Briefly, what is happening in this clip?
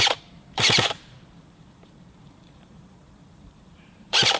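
Airsoft electric gun (AEG) firing three short full-auto bursts.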